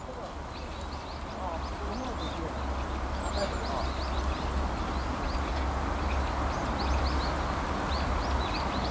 Soundscapes > Nature
Soyu Ji Temple Cemetary - Takayama, Japan
Ambience recording of Soyu Ji Temple cemetary in Takayama, Japan. 16/1/25
ambience, birdsong, cemetary, japan, peaceful